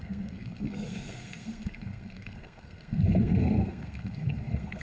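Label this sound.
breathing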